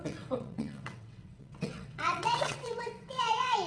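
A young child's high voice calling out and babbling, loudest in the second half, with a cough.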